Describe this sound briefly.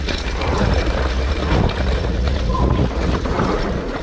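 Mountain bike riding fast down a dirt trail: tyres crunching over dirt and the bike rattling and knocking over bumps, with wind buffeting the microphone.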